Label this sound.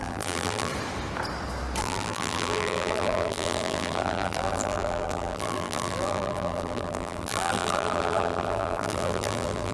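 badminton racket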